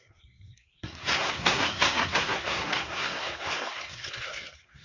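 Water splashing and streaming as a woven bamboo fish trap is hauled up out of a shallow stream, starting about a second in and dying away near the end.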